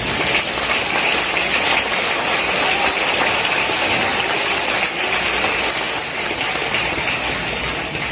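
Large stadium crowd applauding, a dense steady clapping that swells just after it starts and eases off near the end.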